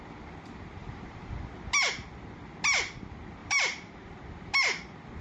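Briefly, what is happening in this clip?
Alexandrine parakeet screeching.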